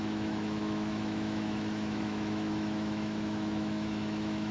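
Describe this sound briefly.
Steady electrical hum made of several even low tones, unchanging throughout.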